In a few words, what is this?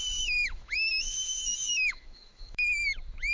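rifle, fox whistle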